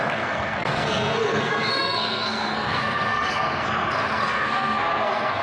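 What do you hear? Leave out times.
Live sound of a basketball game in a large gym: the ball bouncing on the hardwood court and sneakers squeaking, under a steady, echoing chatter of players' and spectators' voices.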